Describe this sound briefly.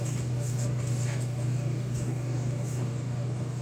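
MAZ-107 city bus's diesel engine idling steadily, a constant low hum heard from inside the bus with the door open.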